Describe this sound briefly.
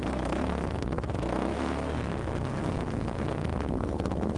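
Onboard sound of a 2007 Yamaha YZ450F's four-stroke single-cylinder engine, loud and continuous as the dirt bike is ridden through tight singletrack, the throttle rolling on and off.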